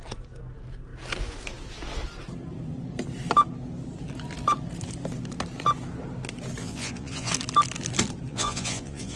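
Checkout barcode scanner beeping as items are scanned, five short identical beeps about a second apart, with plastic packaging crinkling and rustling.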